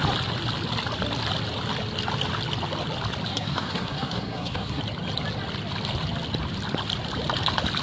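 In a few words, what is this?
catfish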